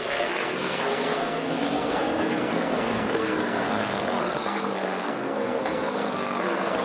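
NASCAR stock cars' V8 engines running past in a wet race, several at once, their engine notes overlapping and rising and falling in pitch as the cars go through the corner.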